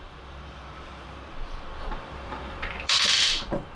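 Handling noise from small carburetor parts on a tabletop: a short scrape about three seconds in, then a light click.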